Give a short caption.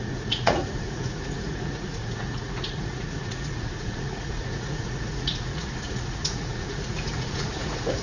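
Oysters coated in egg white and coarse semolina frying in hot corn oil in a pan: a sizzle with scattered crackles and pops that grow thicker and louder as more pieces go into the oil.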